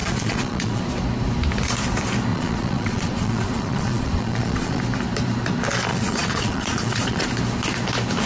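Soft crinkling and scattered light clicks of a clear plastic coin sleeve being handled as a coin is slid into it and the sleeve folded, the clicks coming more often near the end. A steady low hum runs underneath.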